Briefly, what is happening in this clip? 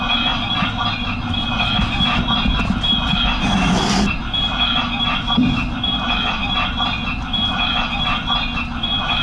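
Street noise at a bus depot and market: a vehicle engine running with voices in the background.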